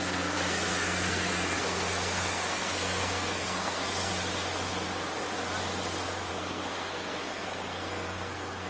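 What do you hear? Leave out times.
Road traffic.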